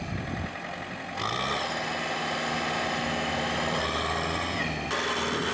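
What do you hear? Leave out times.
Kubota M6040SU tractor's four-cylinder diesel engine running hard under load as the bogged tractor tries to pull through deep mud and water.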